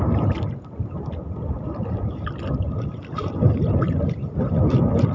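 Water splashing and dripping against the side of a small outrigger boat as a clump of seaweed tangled on a fishing line is lifted and worked at the surface.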